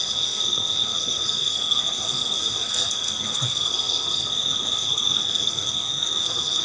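Crickets and other night insects calling in a steady, high-pitched chorus.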